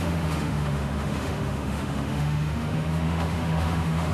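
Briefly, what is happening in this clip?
1982 Ski-Doo Elite snowmobile's two-stroke engine running under way on a snow trail. The engine note sags and climbs back a couple of times as the throttle eases and opens.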